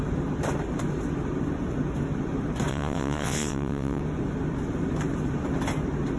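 Steady low background rumble with a faint hum. Over it, a few light knocks and clicks of items being handled and moved about in a box, the sharpest about two and a half seconds in.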